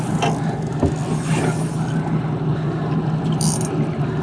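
Yamaha outboard motor idling with a steady low hum. A high hiss comes in briefly about three and a half seconds in and again near the end.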